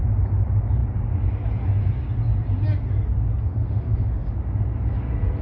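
Steady low rumble of the city outdoors, with faint distant voices and a brief high chirp about two and a half seconds in.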